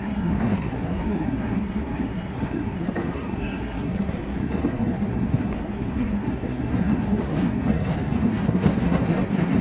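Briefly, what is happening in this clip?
Passenger coaches of an express train rolling past close by: a steady rumble of steel wheels on the rails, with frequent light clicks as the wheels pass over the rail joints.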